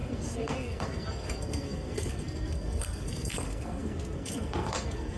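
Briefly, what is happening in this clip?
Scattered sharp clicks and clinks from a cavalry horse shifting on cobbles and moving its head in a metal bit and chain bridle.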